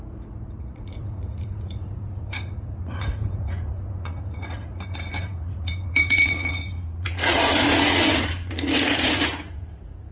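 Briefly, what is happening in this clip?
A hydraulic trolley jack being handled: several sharp metallic clinks with a short ring.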